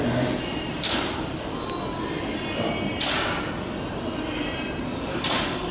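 A camera taking photos: three short, sharp shutter-and-flash clicks about two seconds apart, over faint room chatter.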